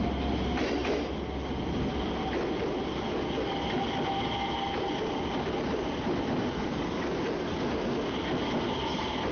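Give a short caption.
JR West 227 series electric train pulling out of a station: a steady low hum.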